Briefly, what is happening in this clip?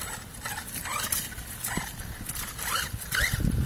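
Brushless electric motor of a 1/8-scale RC monster truck whining up and down in short bursts of throttle as it is driven through mud and puddles, with scattered crackling noises between the revs.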